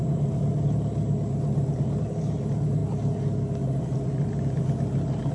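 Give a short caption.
A small boat's motor running at a steady speed, its pitch unchanging.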